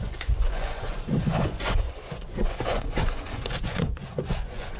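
Hand tool scraping and prying at the rotten wood at the top of a wooden boat frame: irregular scrapes, clicks and small knocks.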